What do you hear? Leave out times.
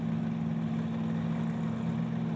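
Drag-racing Chevy S-10 pickup's engine idling at the starting line with a few short revs.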